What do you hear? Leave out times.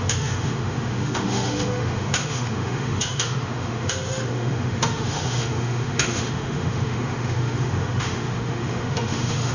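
A metal ladle stirs and scrapes through shredded radish simmering in water in a large metal wok. About ten sharp clinks of the ladle against the pan sound over a steady low hum.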